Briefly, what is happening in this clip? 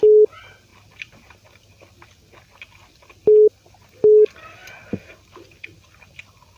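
A telephone beep tone.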